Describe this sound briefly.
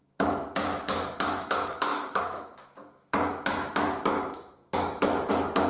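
Round wooden carver's mallet striking a carving gouge into cherry wood.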